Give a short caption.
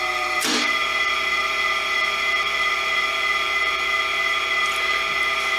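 Small three-phase induction motor running on single-phase supply through a star-delta starter, with a steady electrical hum and whine.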